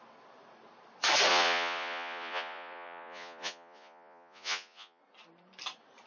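A single rifle shot about a second in, its report trailing away over about two seconds. It is followed by a scatter of short, sharp clicks and clacks.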